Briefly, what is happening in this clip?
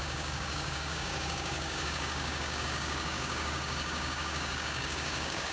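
Scania DC16 16-litre V8 diesel engine of a 550 kVA generator set running steadily at constant speed, heard up close.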